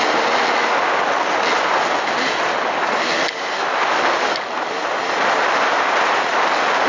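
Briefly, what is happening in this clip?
Dirt bike engine revving up and shifting through the gears.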